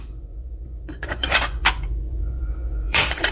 Sound effects > Objects / House appliances
CERMHndl-Samsung Galaxy Smartphone, CU Stack of Plates, Pick Up, Put Down Nicholas Judy TDC
A stack of plates picking up and putting down.
ceramic, foley, Phone-recording, pick-up, plates, put-down, stack